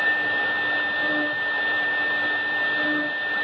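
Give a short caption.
Three-head CNC router's spindle running at speed while its bit engraves a scroll pattern into a wood door panel: a steady high whine over a loud cutting hiss.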